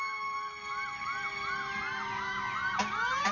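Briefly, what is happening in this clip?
Several fire truck sirens sounding at once, their wailing pitches rising and falling and overlapping.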